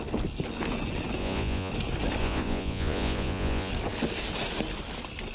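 Orbea Oiz mountain bike rolling down a rough, rocky dirt singletrack: a steady rumble of tyres over dirt and stones, with a constant clatter of small knocks and rattles from the bike as it bounces over the ground.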